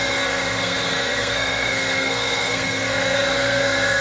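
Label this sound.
surface grinder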